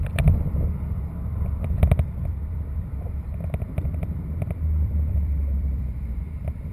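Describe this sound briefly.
Car engine accelerating through the gears.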